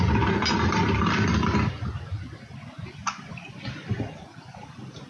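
Plastic draw balls rattling against each other and the glass as a hand stirs them in a glass bowl, a dense clatter lasting nearly two seconds. A single sharp click follows a little later.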